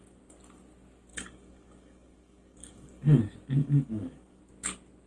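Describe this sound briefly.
Close-up biting and chewing of fried chicken wings: scattered sharp crunches and mouth clicks.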